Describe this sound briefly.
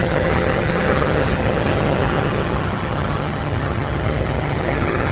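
Steady outdoor background noise: a low rumble with a hiss over it and no single clear source.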